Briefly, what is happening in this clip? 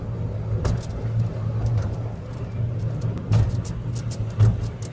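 Funicular car running along its rail track: a steady low rumble with irregular sharp clacks from the wheels and track.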